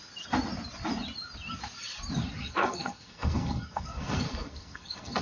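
Soft, uneven footsteps and handling thuds with a sharp knock about two and a half seconds in, under faint bird chirps.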